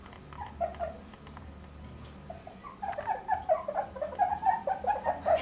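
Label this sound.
puppy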